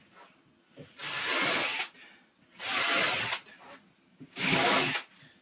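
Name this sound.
wooden board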